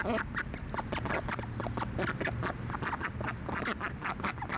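Ducks dabbling and nibbling at grass close by, a quick, uneven run of bill clicks and snips, several a second, with a short quack near the start. A low steady hum runs underneath.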